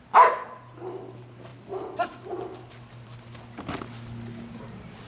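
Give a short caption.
A trained protection dog barking.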